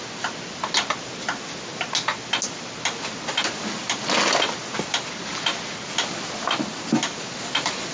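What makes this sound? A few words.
clicks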